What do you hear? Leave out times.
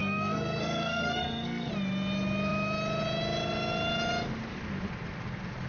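Supercharged 6.2-litre HEMI V8 of a Dodge Challenger SRT Hellcat Jailbreak on a Stage 1 Direct Connection tune, heard from inside the cabin with the hood off, accelerating hard with its supercharger whine.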